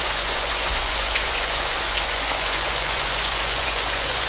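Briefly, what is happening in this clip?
Steady hiss and patter of falling water splashing onto rock, like heavy rain, with a few faint separate drips standing out.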